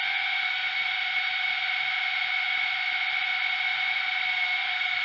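Tarantula X6 drone's motors and propellers whining steadily in flight, heard up close from its onboard camera, with two steady pitches over a hiss.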